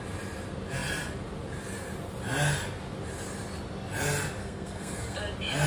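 A man breathing hard to catch his breath between leg exercises: four heavy breaths, about one every second and a half, the second and fourth the loudest.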